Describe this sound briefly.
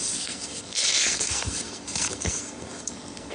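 A page of a picture book being turned by hand: a soft paper rustle.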